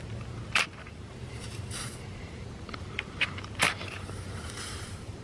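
A water-soaked Coghlan's waterproof safety match struck on the box's striker strip: a sharp scratch just under a second in, a few light scrapes, then a second sharp strike near four seconds in that lights it, followed by a faint hiss as the head flares.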